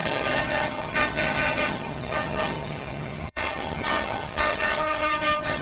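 Truck horns sounding in a rapid series of short blasts, several pitches at once. The sound cuts out for an instant about three and a half seconds in, then the blasts carry on.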